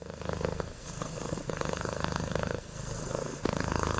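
Domestic cat purring steadily, in alternating strokes of about a second each as it breathes in and out.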